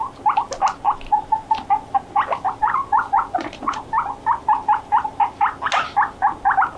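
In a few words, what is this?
guinea pig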